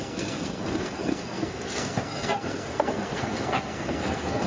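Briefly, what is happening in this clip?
E1 tram passing close by: loud rumble of its wheels on the rails.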